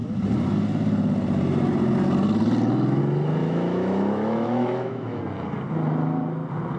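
Air-cooled flat-six engine of a classic Porsche 911 rally car accelerating away, its note rising steadily for about four seconds, then dropping sharply at a gear change and running on at lower revs.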